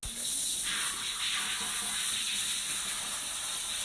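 Shower water spraying steadily onto a wet corgi in a tiled wash tub, a continuous hiss that grows brighter about a second in.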